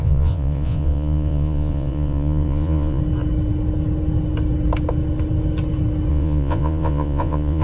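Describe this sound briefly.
Dodge Journey's engine idling steadily, heard from inside the cabin.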